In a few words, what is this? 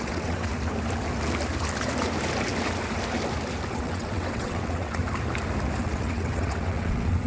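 water splashing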